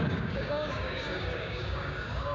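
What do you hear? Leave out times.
Aerial firework shells bursting.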